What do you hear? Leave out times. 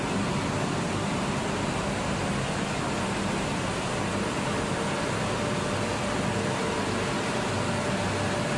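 Wheat flour milling line running: a loud, steady mechanical rush of the mill's machinery and air system, with a faint steady tone held underneath.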